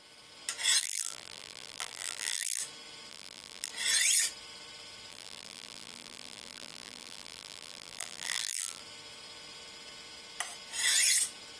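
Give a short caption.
Short rasping scrapes, each swelling quickly and cutting off.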